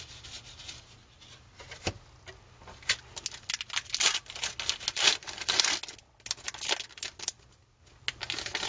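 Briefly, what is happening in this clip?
A pack of 1992 Donruss Triple Play baseball cards is torn open.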